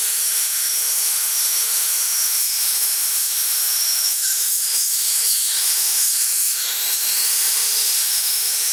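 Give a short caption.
Homemade electric pole saw switching on and running, cutting into tree branches: its motor whine sags as the blade bites into the wood and climbs back up again, several times over.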